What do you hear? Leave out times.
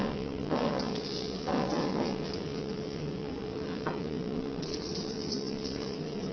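Common salt sprinkled by hand onto paper and wet glue.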